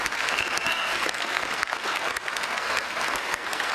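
Studio audience applauding, a dense patter of many hands clapping, with a brief high whistle about half a second in; the clapping dies down near the end.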